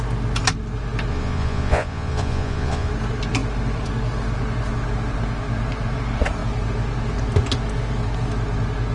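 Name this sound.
cordless drill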